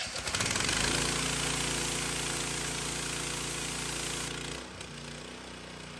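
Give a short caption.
Gas-engine pressure washer running while its spray gun is triggered on and off.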